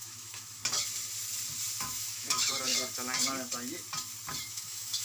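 Shredded cabbage and vegetables sizzling in hot oil in a wok, stir-fried with a metal ladle that scrapes and clanks against the pan several times.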